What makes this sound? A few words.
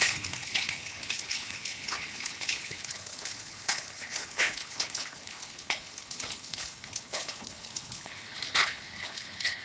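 hail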